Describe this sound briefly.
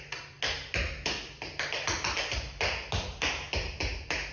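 Tap shoes striking a wooden studio floor in a Shim Sham tap routine: rapid, rhythmic metal taps in phrases.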